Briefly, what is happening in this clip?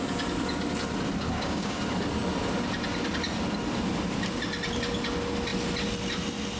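Potato scooper and conveyor machinery running: a steady motor hum under a dense clatter of potatoes tumbling along the belts.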